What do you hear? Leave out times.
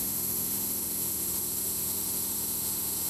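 Saito V4PR model engine running steadily with a rapid, even beat.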